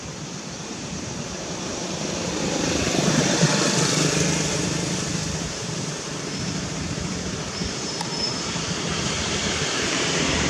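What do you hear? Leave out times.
Steady road traffic noise.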